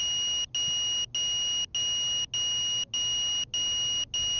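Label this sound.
alarm buzzer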